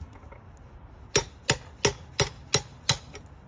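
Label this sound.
hammer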